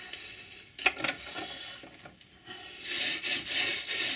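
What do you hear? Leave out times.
Irregular bursts of rubbing and scraping with light metallic clinks, as scenic scatter is shaken and rubbed through a small metal tea-strainer sieve onto a model railway board.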